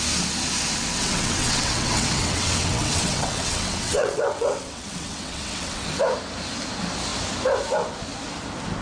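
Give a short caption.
A motor vehicle passes.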